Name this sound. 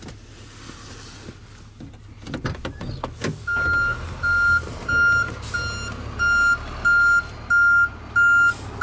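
reversing alarm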